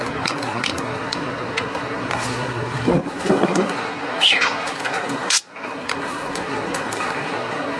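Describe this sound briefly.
Budgerigar giving a few short chirps and squeaks.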